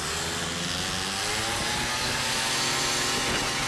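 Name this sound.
scooter engine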